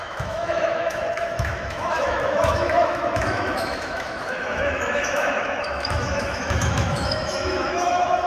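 A basketball being bounced repeatedly on an indoor court during a game, heard as a run of short strikes in a large hall.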